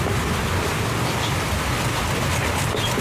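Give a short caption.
A vegetable being grated on a metal box grater into a bowl.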